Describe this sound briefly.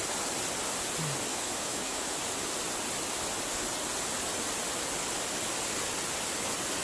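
Small waterfall cascading down a rocky stream bed: a steady rush of falling water.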